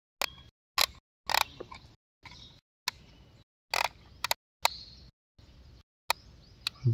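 Plastic clicking from a toy crane's hook winch as the hook is paid out and lowered: a dozen or so sharp, uneven clicks.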